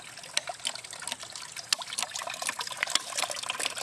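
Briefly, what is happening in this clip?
Freshly pressed cider juice pouring in a steady stream from a cider press into a metal stockpot, a continuous splashing trickle with many small ticks.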